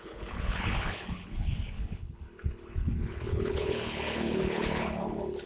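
Ring spanner working the cylinder-head nuts of a Honda Beat FI scooter engine, with small irregular metal knocks and scrapes. Near the end a vehicle engine swells up and fades in the background.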